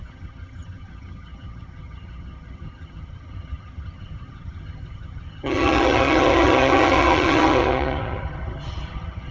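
Norfolk Southern diesel locomotive's air horn sounding one long blast of about two and a half seconds, starting a little past halfway, as the train approaches. A low steady rumble runs underneath.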